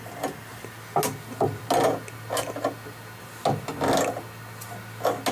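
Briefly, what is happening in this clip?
Pliers tightening a brass water hammer arrestor onto a washing machine shutoff valve, about a turn past hand tight.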